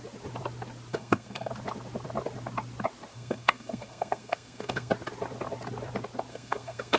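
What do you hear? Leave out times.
Hand screwdriver driving coarse-threaded Phillips screws home into a model plane's landing-gear plate: irregular small clicks, ticks and scrapes as the screws are cinched down, over a faint steady hum.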